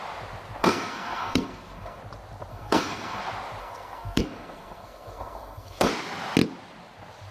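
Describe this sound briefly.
Cutting Edge 'Lightning Strike' consumer firework cake firing.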